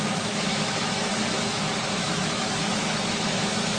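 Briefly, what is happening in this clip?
Steady motor hum with an even hiss over it, unchanging throughout, as diced pork belly fries in a wok.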